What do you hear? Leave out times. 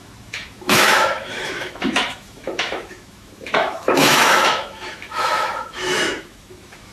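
A weightlifter's forceful, hissing breaths, one hard burst with each rep of a heavy incline dumbbell press.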